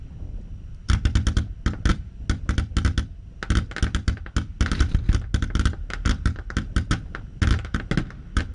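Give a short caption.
Fireworks display.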